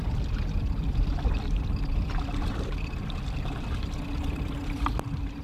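Water sloshing and trickling against a fishing boat's hull over a steady low rumble, with one sharp click about four and a half seconds in.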